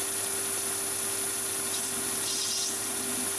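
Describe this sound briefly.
Chinese mini lathe spinning up and running steadily with a high whine, as a carbide insert tool plunges into a brass bar to cut shallow decorative grooves.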